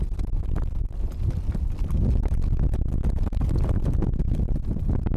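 Loud wind buffeting and road rumble on a camera riding in a towed bicycle trailer, with frequent rattling knocks as the trailer rolls over the pavement.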